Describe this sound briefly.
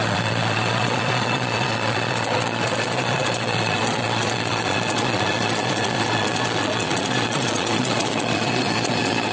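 Compact tractor's diesel engine running steadily at constant speed while driving a rear-mounted Şahtiman 155 rotary tiller, with a fast mechanical rattle over the engine's steady hum.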